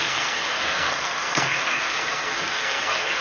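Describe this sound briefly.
Chicken drumsticks sizzling in a frying pan in a thick soy and ginger sauce, stirred, with a handful of sharp knocks and scrapes of the utensil against the pan.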